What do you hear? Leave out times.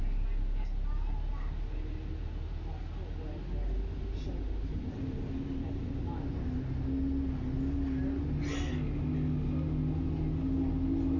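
Double-decker bus diesel engine heard from the upper deck.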